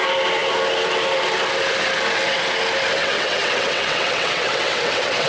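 O-gauge model trains running on Lionel FasTrack three-rail track: a steady mechanical whir and clatter of wheels and geared motors. A steady whine fades out about one and a half seconds in.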